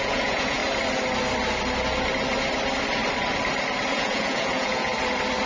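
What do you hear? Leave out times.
Large band sawmill cutting lengthwise through a wide log: a steady high whine from the running saw, with lower tones that waver slowly in pitch as the blade works through the wood.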